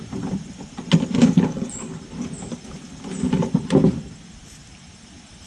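Knocks, thumps and rattles of someone moving about and handling fishing gear in a small boat: a clump of knocks about a second in and another around three to four seconds in, the loudest thump near the end of that second clump.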